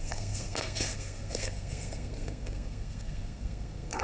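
A small folded paper slip handled and opened out by hand: a few short, soft crackles of paper in the first second and a half.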